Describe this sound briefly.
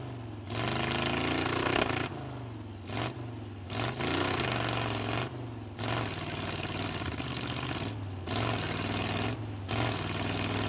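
A GAZ-66 trial truck's engine revving hard again and again, rising and falling with short breaks off the throttle, as the truck works nose-down in a deep pit.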